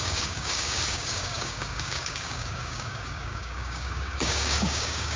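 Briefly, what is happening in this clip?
Thin plastic bag crinkling and rustling now and then as it is wrapped and tied around a durian fruit on the branch, with a low steady hum underneath.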